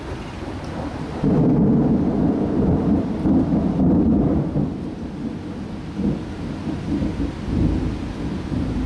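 Rolling thunder: a low rumble breaks in about a second in, loudest for about three seconds, then rumbles on more faintly in swells, with rain falling throughout.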